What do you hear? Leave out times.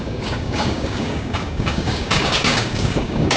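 Passenger coach wheels clattering over rail joints and points as an express train runs into a station. A steady rumble carries sharp irregular clacks.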